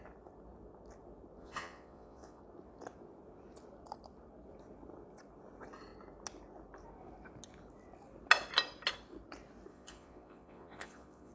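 Close-up chewing and eating sounds, with scattered small clicks and crunches. About eight and a half seconds in come three loud, sharp clicks in quick succession.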